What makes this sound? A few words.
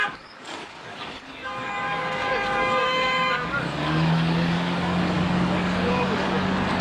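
traffic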